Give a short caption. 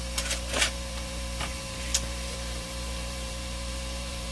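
Aoyue 968A+ rework station humming steadily while its built-in fume extractor runs.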